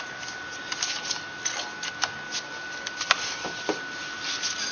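Handling noise from a ThinkPad T400s laptop: scattered small plastic clicks and knocks as a hard drive is slid into its side bay and the machine is lifted and turned over. A faint steady high whine runs underneath.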